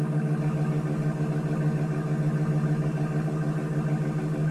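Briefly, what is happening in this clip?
An engine idling steadily.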